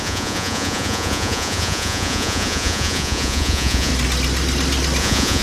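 Truck engine idling steadily, freshly started after its failing starter was hit to make it engage. It grows a little louder partway through.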